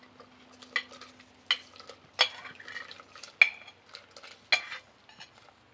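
A metal spoon scraping and clinking against a bowl as fresh shrimp are spooned out of it into a pot of broth: about five sharp clinks roughly a second apart, with lighter ticks and scraping between.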